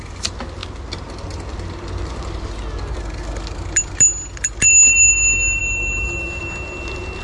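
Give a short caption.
Ride on an early-1990s Bianchi Alante mountain bike.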